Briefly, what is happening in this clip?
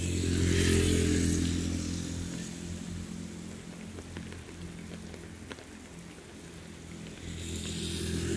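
Steady heavy rain falling on a wet asphalt road and leafy vegetation, with scattered drop ticks.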